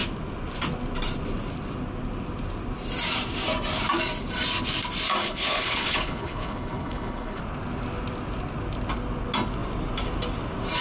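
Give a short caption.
Metal pizza turning peel scraping and clinking against the stone floor of an Ooni Koda 16 gas pizza oven as the pizza is turned mid-bake, in scattered bursts, over the steady hiss of the gas burner.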